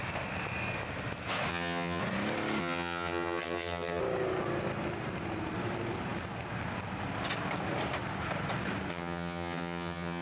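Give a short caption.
Quad bikes (ATVs) riding past one after another, their engines revving up and easing off.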